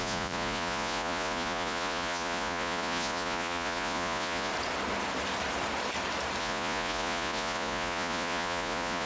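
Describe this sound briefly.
Steady heavy rain falling on a clay-tiled roof, a dense, even patter.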